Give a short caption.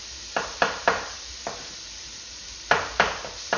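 Chef's knife slicing baby portobello mushrooms on a wooden cutting board: about eleven sharp knocks of the blade on the board, in two runs with a short pause between. Fennel caramelizing in a pot sizzles steadily underneath.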